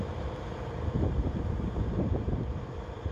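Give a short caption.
Heavy diesel earthmoving machines running: a large excavator's engine idling steadily close by while a rigid dump truck drives up.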